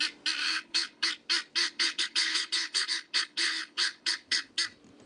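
Guinea fowl calling in a rapid series of short, harsh calls, about four a second, that cuts off suddenly near the end.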